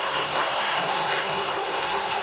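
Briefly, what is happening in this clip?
Steady hiss of shop compressed air pressurising the Ford 6.0L Powerstroke's high-pressure oil system during an air test, escaping at a leak that the mechanic suspects is failed injector O-rings.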